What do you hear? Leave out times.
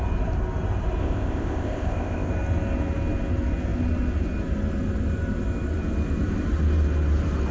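JR 115-series electric train pulling out, its motors and wheels growing steadily louder as it moves off.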